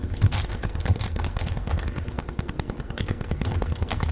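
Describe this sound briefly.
Typing on a computer keyboard: irregular runs of small key clicks, over a low steady hum.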